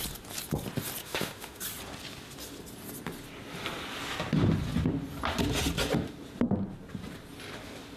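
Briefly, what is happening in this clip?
Dough being kneaded and pressed on a wooden cutting board.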